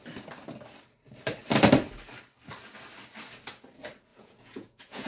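A cardboard box being opened by hand, its flaps folded back and the plastic packing inside rustled and crinkled. The loudest crinkle comes about two seconds in, with smaller rustles and clicks after it.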